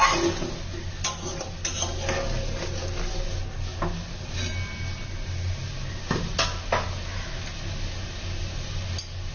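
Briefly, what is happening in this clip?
Water poured onto hot fried spice paste in a metal kadai hisses loudly.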